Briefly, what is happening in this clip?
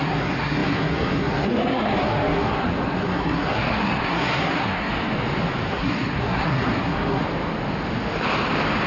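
Ice hockey play in an arena: skate blades scraping and carving on the ice, with scattered clacks of sticks and puck.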